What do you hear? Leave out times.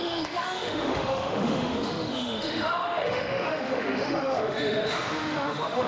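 A basketball being dribbled and bouncing on a hardwood sports-hall floor during play, with players' and spectators' voices echoing in the hall.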